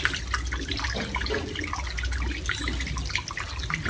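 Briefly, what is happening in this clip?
Water splashing and dripping in a plastic basin as hands clean and gut live eels, with many small splashes and drips throughout.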